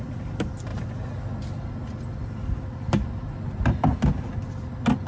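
A few short knocks and taps of kitchen containers being picked up and set down on a small counter, clustered in the second half, over a steady low rumble.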